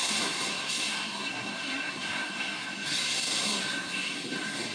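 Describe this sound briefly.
Canadian Pacific freight train of tank cars and covered hoppers rolling past, its wheels clattering and rumbling on the rail with recurring louder surges.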